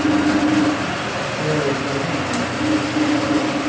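A pause in the talk: a steady low hum and hiss of room background noise, with a few faint tones that drift in and out.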